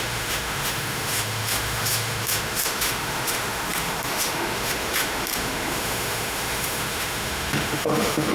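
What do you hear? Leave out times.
Crushed turquoise grains rattling and clicking in a metal tray and trickling onto a wooden slab as they are poured and pushed into a crack, heard as scattered small irregular clicks and scrapes.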